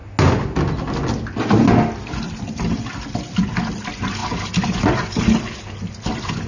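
Tap water running into a pot of pork trotter pieces in a sink as they are rinsed and rubbed by hand, with splashing and the meat shifting in the water. The water comes on suddenly under half a second in.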